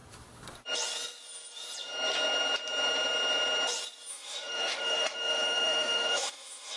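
DeWalt sliding compound miter saw running with a steady high whine and cutting a 2x4 into short pieces. The cutting noise comes in several stretches broken by short gaps.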